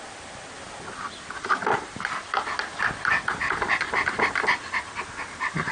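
Small Yorkshire terrier panting in quick, irregular breaths, starting about one and a half seconds in.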